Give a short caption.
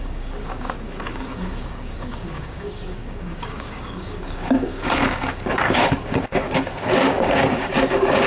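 A cardboard box and a plastic trail camera case being handled.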